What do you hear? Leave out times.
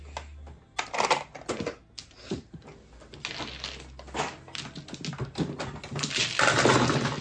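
Mahjong tiles clicking and clattering as players sweep them across the felt of an automatic mahjong table and into its centre opening for machine shuffling.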